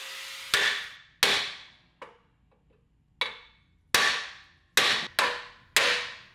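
A hammer striking the steel frame of a racing lawn mower where the cut front subframe is being knocked into position: about nine blows at uneven spacing, some light, each ringing briefly. Before the first blow, an angle grinder runs free off the work with a steady whine.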